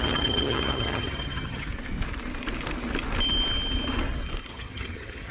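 Mountain bike rolling fast down a dirt singletrack: tyre noise on the dirt and wind rumble on the camera, with a thin high-pitched whine that sounds twice, about a second and a half at the start and briefly past the middle. The noise eases off near the end.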